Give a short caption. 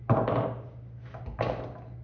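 Planter row-marker parts knocked and set down on a wooden workbench: two sharp knocks.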